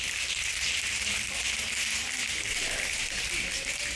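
A group applauding, a steady patter of many hands clapping, with a few voices in it.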